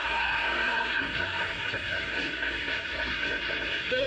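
Film soundtrack from a VHS tape playing through the TV's speaker: a steady hiss like rain with faint clattering sounds and a held tone in the first second.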